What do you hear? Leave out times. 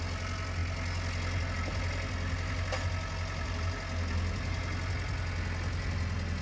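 Diesel engine of a construction machine running steadily.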